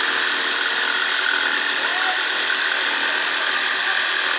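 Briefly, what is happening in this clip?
Electric jigsaw running steadily while its reciprocating blade cuts through a wooden panel board (plywood or blockboard, 'triplek/triblock').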